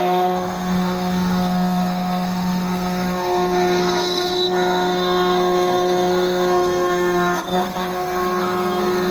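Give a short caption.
CNC router with a 500 W spindle and 3 mm end mill milling a coconut half shell: a steady machine whine with several held tones, shifting briefly a couple of times as the cutter changes direction.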